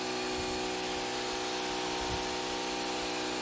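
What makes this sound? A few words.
pressure washer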